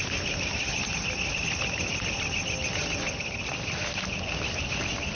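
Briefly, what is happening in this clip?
A night chorus of insects calling in fast, steady pulses, high-pitched, with a few faint ticks over it.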